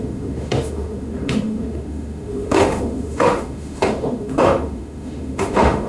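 A handful of light clicks and knocks, about six, mostly bunched in the middle, from a hand moving pieces of burfi about on a steel plate.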